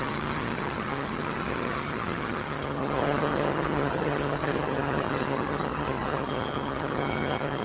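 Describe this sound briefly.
City street ambience: road traffic running steadily past, mixed with indistinct voices of passersby.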